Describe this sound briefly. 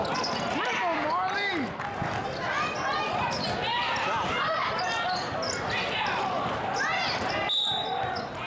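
Basketball bouncing on a hard court as players dribble, with many overlapping voices of players, coaches and spectators calling out.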